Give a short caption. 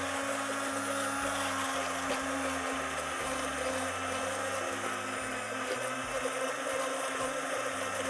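Hand-held immersion blender running steadily in a tall plastic jug, puréeing a pepper sauce into a smooth cream.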